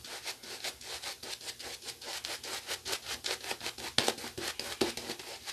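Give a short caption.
Two-band badger shaving brush (Yaqi Robin 24mm) scrubbing soap lather onto two days' stubble, the bristles rubbing in rapid, rhythmic back-and-forth strokes.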